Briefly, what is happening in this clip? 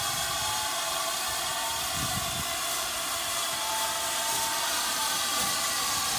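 GWR 2800-class 2-8-0 steam locomotive standing at a platform with a steady hiss of steam.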